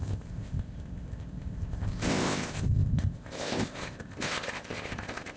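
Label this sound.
plastic bag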